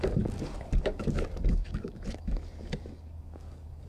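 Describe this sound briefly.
Water sloshing and splashing beside a kayak as a hooked largemouth bass is pulled in and landed by hand, with scattered short knocks and clicks of handling against the hull.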